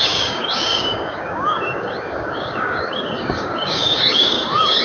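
Birds chirping over and over in short high notes, with a couple of brief rising-falling whistles, over a steady background hiss.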